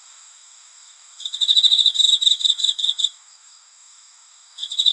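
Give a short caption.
A cricket singing.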